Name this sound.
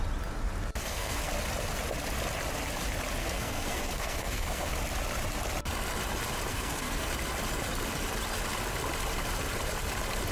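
stream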